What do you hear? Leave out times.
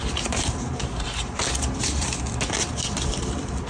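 Paper dollar bills rustling and crinkling as they are picked up from a stack and slipped into a ring-binder cash envelope, with scattered light clicks and taps.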